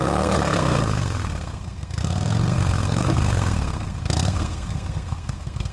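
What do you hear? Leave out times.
Harley-Davidson Street Glide's V-twin engine through Rinehart 4.5-inch slip-on mufflers with DBX 4.5 baffles.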